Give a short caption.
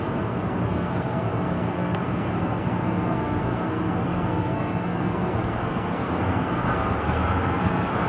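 Inside an MTR M-Train electric multiple unit.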